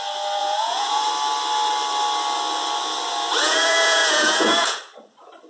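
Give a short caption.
Cordless drill driving a self-drilling screw through a plastic tub's base into an aluminium bar.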